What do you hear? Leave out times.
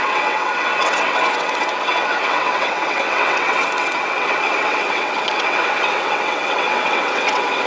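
Railway turntable turning with an EF81 electric locomotive on its bridge: the drive machinery runs steadily, giving a mechanical hum made of several held tones over a grinding rumble, with a few faint clicks.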